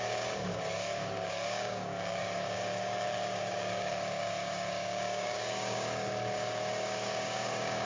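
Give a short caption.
Lifted pickup mud truck's engine held at high revs, its pitch wavering up and down as the big mud tyres spin in deep mud without moving the truck: the truck is stuck.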